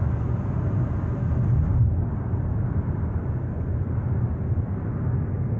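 Steady road noise inside a moving car's cabin: a low rumble of the tyres on wet pavement and the engine at cruising speed.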